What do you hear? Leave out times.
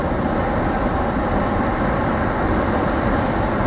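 Rough winter storm surf breaking along the beach in a steady, unbroken roar, with gusty wind rumbling on the microphone.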